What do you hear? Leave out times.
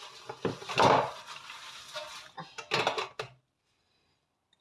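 Stainless steel steamer pot and tiers clanking and clattering as momos are loaded into the steamer.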